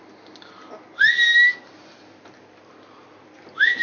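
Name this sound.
whistle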